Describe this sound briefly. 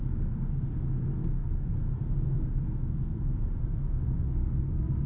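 Inside a BMW cruising on the autobahn: a steady low drone of engine and tyre/road noise.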